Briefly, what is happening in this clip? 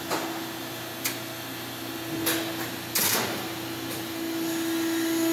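Sumitomo SH450A injection moulding machine running.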